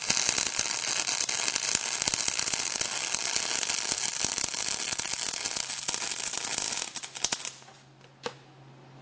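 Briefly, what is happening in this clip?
Lincoln MIG welder's arc crackling as a weld bead is laid on steel.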